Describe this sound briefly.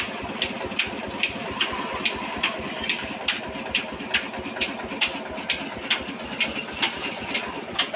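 Stationary engine running a village flour mill (chakki) through a flat belt and pulleys.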